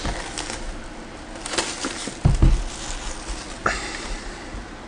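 Plastic shrink wrap being torn and crinkled off a cardboard trading-card box, with scattered light knocks from handling the box and one heavier thump a little under two and a half seconds in.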